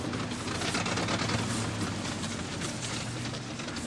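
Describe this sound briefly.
A vehicle engine runs with a steady low hum under a dense, clattering noise.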